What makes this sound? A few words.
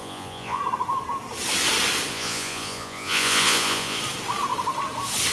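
bird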